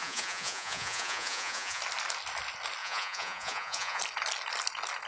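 Audience applauding, many hands clapping in a steady patter that thins a little near the end.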